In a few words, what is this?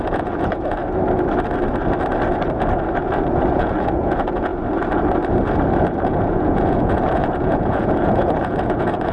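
bicycle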